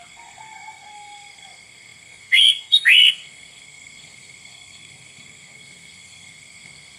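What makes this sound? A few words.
bulbul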